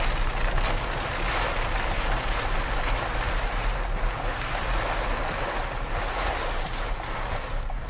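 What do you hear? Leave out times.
Steady rush of heavy rain and wind against a vehicle, heard from inside the cab with the windshield wipers going, over a constant low rumble.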